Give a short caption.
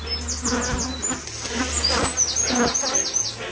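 Honeybees buzzing around a hive that is being worked, a steady hum.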